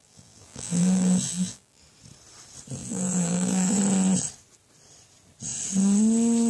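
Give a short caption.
A sleeping dog snoring.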